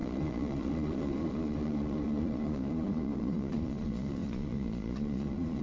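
Cabin noise of a Boeing 737-700 taxiing, heard from a seat over the wing: the steady low rumble of its CFM56-7B jet engines at taxi power, with a faint high steady whine.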